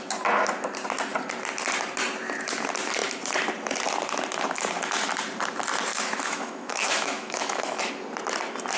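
Crinkling plastic of an anti-static bag as hands handle it and pull an Arduino Uno board out: a dense crackle with a louder burst about six and a half seconds in.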